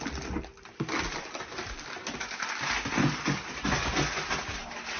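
Plastic food packets crinkling and rustling as they are handled and dropped into a cardboard box, with light knocks against the cardboard and a louder cluster of knocks a little past halfway.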